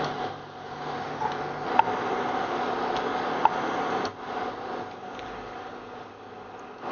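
Steady hum of an induction cooktop running while heating oil, with fixed tones in it. It drops lower twice and comes back up near the end, with a few faint ticks over it.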